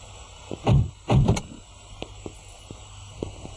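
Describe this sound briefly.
A car drives up.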